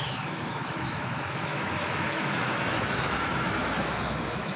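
Steady rushing background noise, like traffic, with a few short, high bird chirps over it.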